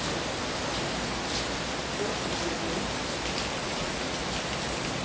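Rain falling steadily: an even hiss with scattered ticks of individual drops.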